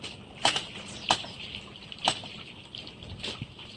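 River water splashing at the bank, with several short, sharp splashes at uneven intervals over a steady watery background.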